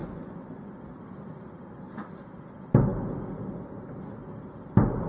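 Aerial firework shells bursting: a few fainter booms early on, then two loud booms about three and five seconds in, each trailing off in a rumbling echo.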